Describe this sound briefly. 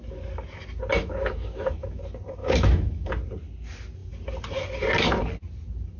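Hand-lever arbor press worked by its long handle, driving a steel keychain die through leather: a series of clunks and knocks.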